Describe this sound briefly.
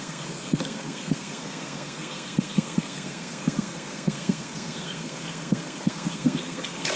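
Light knocks and taps of fishing gear being handled in a kayak, irregularly spaced, over faint high chirping.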